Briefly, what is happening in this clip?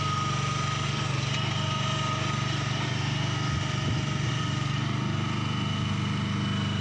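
Honda petrol engine of a 1-ton hydraulic-drive ride-on cricket pitch roller running steadily as the roller drives along, with a steady high whine over the engine note.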